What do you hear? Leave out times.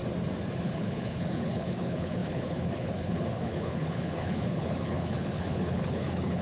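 Kubota DC-105X rice combine harvester's diesel engine and machinery running steadily, growing gradually louder.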